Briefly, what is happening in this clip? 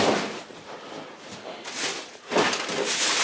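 Things being taken out of a closet and moved about: scattered rustling and a few knocks.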